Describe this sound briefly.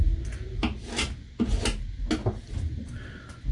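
Handling noise of pottery tools being picked up and set down on a wooden worktable: soft thumps and a few sharp clicks and taps.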